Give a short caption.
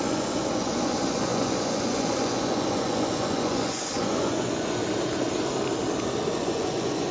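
Oxy-fuel torch flame hissing steadily while it heats a steel horn.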